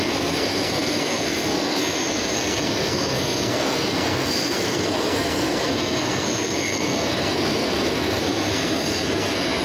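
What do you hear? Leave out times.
R142-series New York City Subway train running through the station at close range: a loud, steady rumble of steel wheels on rail.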